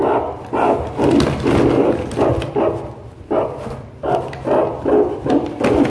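Meerkats giving a steady series of short barking calls, about two a second, with a brief pause near the middle.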